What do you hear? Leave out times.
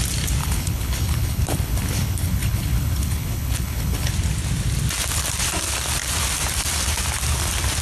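Freezing rain ticking and pattering on ice-glazed branches: a faint, dense crackle with a steady low rumble underneath.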